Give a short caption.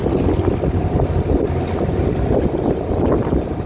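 Fishing boat's engine running with a steady low hum, mixed with irregular wind crackle on the microphone.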